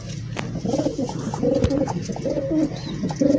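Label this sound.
pigeon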